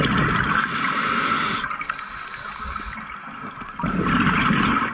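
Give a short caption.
Scuba diver breathing underwater through a regulator.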